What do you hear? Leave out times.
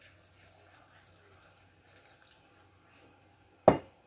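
Hot brine poured from a small stainless saucepan into a glass jar of green cherry tomatoes, a faint trickle and drip of liquid.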